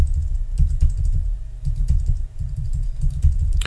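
Computer keyboard keys tapped in a quick, uneven run of light clicks with dull low thuds, the sound of small adjustments being keyed in.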